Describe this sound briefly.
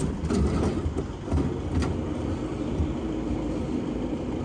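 A motor vehicle's engine running at idle, a steady low hum.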